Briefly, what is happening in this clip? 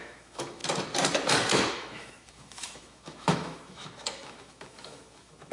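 Irregular plastic clicks, knocks and rattles as a Porsche 991 tail light is pushed and wiggled against the body, trying to seat. It won't slide in properly because a mounting bolt was done up a little too tight.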